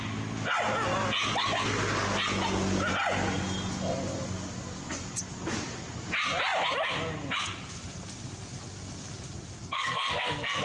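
Several dogs barking and yipping at a macaque in repeated bursts, with a quieter lull in the middle.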